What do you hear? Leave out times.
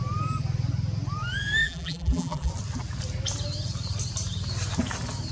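Baby macaque giving high, arching distress cries.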